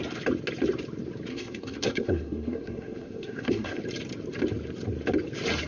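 Water lapping against the hull of a small outrigger boat at sea, with scattered sharp knocks and clicks, about eight in all.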